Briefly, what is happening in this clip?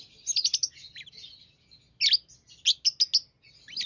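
Pet lovebirds chirping: short, sharp, high-pitched calls repeated over and over.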